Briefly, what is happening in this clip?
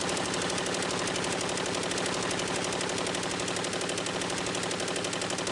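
Silence.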